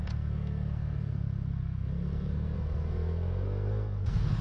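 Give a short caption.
Motor scooter riding in traffic, recorded through a GoPro's built-in microphone with no external mic: heavy, low wind buffeting over the engine.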